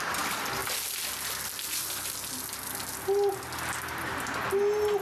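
Ice water dumped from a bucket over a person's head, gushing and splashing. Two short yelps at the cold come about halfway through and near the end.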